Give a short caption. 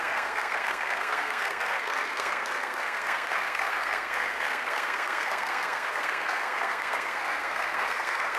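Audience applauding, a dense, steady round of clapping that holds without letting up for the whole half minute.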